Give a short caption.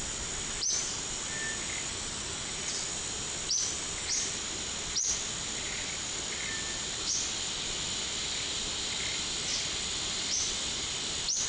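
Forest ambience: insects droning steadily at a high pitch.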